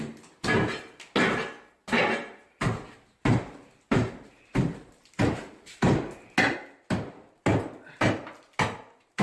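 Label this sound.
hammer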